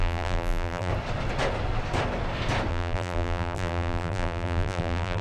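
Freight train of hopper wagons rolling past, the wheels clacking over the rail joints about twice a second at an uneven beat over a steady low rumble.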